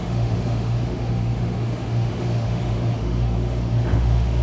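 A running machine with a steady low hum and an even hiss over it.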